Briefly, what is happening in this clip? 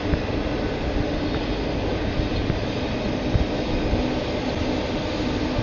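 A passenger train's 25T coaches, hauled by an HXD1D electric locomotive, rolling past at close range. The wheels on the rails make a continuous rumble with a steady humming tone and occasional light knocks.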